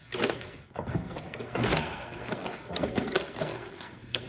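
Irregular small clicks, taps and scrapes of a diecast metal action figure being handled and fitted onto its plastic display stand.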